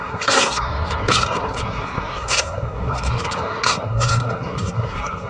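A bricklayer's steel trowel scraping and tapping on wet mortar and brick as a brick is bedded into the wall: about five short, sharp strokes, the loudest about a second in.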